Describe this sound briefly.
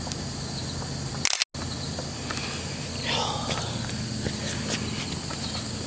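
Steady outdoor background noise: a low hum with a thin, steady high-pitched drone.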